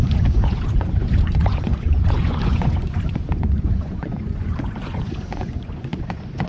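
Wind rumbling on the microphone over water lapping and slapping against a plastic fishing kayak's hull, with scattered light clicks and knocks; the rumble eases a little about halfway through.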